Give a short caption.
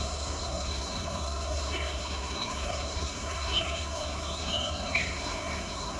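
Forest ambience of a steady background hiss and low rumble.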